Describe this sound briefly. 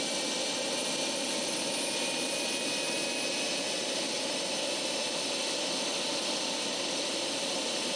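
Vario XLC model helicopter's turbine engine running with the rotor turning on the ground: a steady jet-like rush with thin whines that rise slowly in pitch as it spools up.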